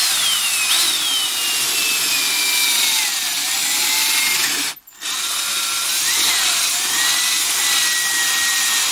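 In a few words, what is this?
cordless drill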